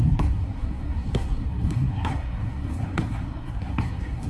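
Basketball being dribbled on a hard court, five bounces at an even pace of about one a second, over a steady low rumble.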